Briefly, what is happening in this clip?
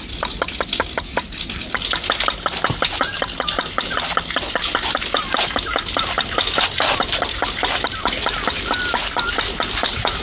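A person making rapid, evenly spaced tongue clicks to call puppies.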